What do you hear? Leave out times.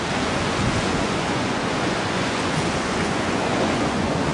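Steady wash of surf on a rocky shore mixed with wind, an even rushing noise without breaks.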